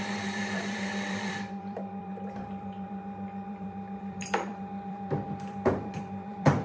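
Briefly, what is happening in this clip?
Espresso machine and grinder at work behind a café counter.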